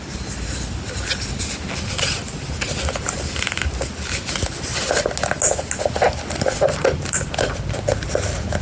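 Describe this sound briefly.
Small hard plastic case being handled and prised open by hand.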